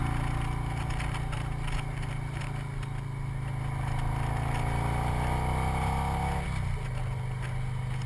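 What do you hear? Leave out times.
Victory motorcycle's V-twin engine under way.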